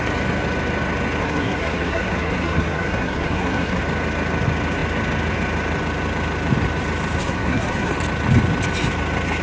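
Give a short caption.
A vehicle engine idling steadily, a constant low hum with a thin steady whine above it.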